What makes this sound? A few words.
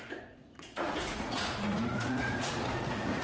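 garage door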